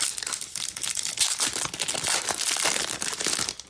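The crimped foil wrapper of a Topps baseball card pack being torn open and crinkled by hand: a dense run of sharp crackles and rips that stops just before the end.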